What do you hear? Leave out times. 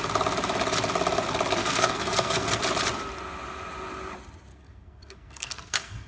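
LIDIX ML-2V banknote counting and sorting machine starting up and feeding a stack of notes through at high speed.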